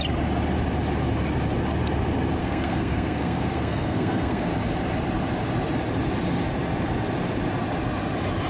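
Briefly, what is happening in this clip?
Steady road and engine noise heard inside a moving car's cabin, a low rumble from tyres running on a snow-covered road.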